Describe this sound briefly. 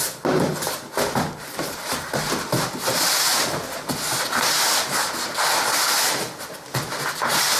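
A roll of lining paper being rolled back on itself across a wooden pasting table, a series of papery rubbing swishes as the hands press and roll it, which takes the curl out of the paper.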